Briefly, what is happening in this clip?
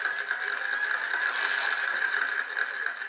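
Magic Pie III electric hub motor spinning the rear wheel off the ground at part throttle, with a steady whine over a mechanical rattle from the chain and pedals it drags round. The dragging is the sign of a faulty freewheel.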